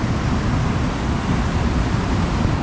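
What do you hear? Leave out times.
Fast river rushing over rocks just below the footbridge: a steady wash of water noise.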